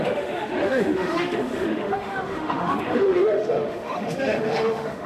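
A group of children chattering, many voices talking over one another at once.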